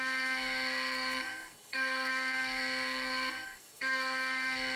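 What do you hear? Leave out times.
Mobile phone emergency alert tone, signalling a Civil Defence tsunami warning.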